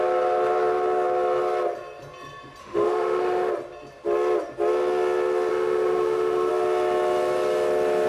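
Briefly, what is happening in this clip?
Steam whistle of Everett Railroad No. 11, a 1920 Alco 2-6-0 Mogul, blowing the grade-crossing signal: two long blasts, a short one and a final long one, several tones sounding together.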